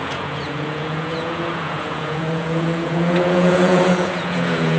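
A motor vehicle's engine humming as it drives past on the road, growing louder to a peak about four seconds in and then easing off.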